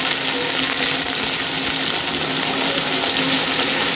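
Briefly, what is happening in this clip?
Cubed potatoes and sliced onions sizzling as they fry in hot oil in a kadhai, a steady hiss.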